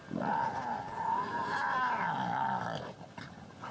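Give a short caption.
Growling from a dog and big-cat cubs play-fighting.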